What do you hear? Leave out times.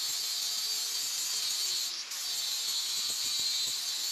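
Angle grinder grinding rust off the steel of an old axe head: a steady high whine with a hissing grinding noise that eases off briefly several times as the disc comes off the metal.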